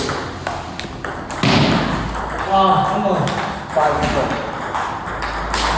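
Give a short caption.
Table tennis rallies: the ball clicking in quick repeated strikes off bats and table, the pace rising and falling from rally to rally.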